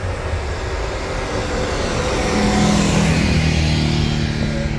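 A car engine under power as the car drives past, growing louder to a peak about three seconds in and then easing off.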